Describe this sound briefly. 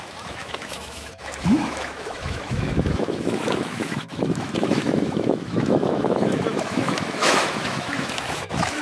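Pool water splashing and sloshing as a hippopotamus swims and pushes a large floating ball around, coming in several louder surges.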